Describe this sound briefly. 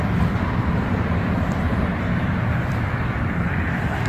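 Steady low rumble of a car driving slowly: engine and tyre noise with a faint hum, no sharp events.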